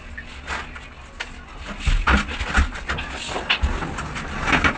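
Mostly quiet, with one sharp knock a little under two and a half seconds in and a few fainter taps after it, from a framed shower enclosure panel being handled.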